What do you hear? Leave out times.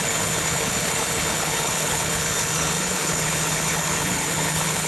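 Vertical band saw running steadily, its blade cutting through a stack of plastic cooling-tower fill sheets: a constant low motor hum with a thin high whine over machine noise.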